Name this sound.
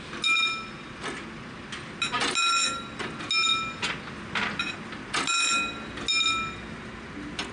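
crossing bell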